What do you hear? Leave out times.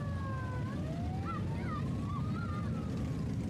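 A column of Harley-Davidson motorcycles rides past with their V-twin engines rumbling.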